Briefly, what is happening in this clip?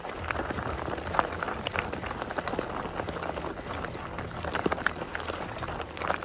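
Mountain bike rolling downhill over a loose wood-chip and gravel trail: tyres crunching and the bike rattling, a continuous clatter of many small clicks and knocks.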